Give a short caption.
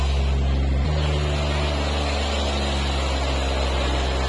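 Diesel tractor engines running hard under heavy load, as two tractors chained back to back pull against each other.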